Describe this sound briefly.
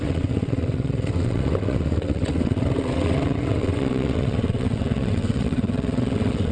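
ATV (quad) engine running as it rides a rough dirt trail, its pitch rising and falling with the throttle.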